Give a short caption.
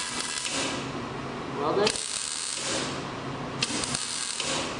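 Wire-feed welder arc crackling as a steel tube frame is welded.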